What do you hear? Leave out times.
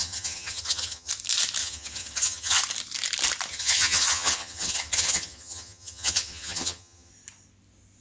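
The foil wrapper of a 2020 Topps Fire baseball card pack being torn open and crinkled by hand.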